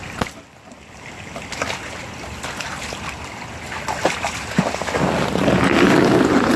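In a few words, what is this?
footsteps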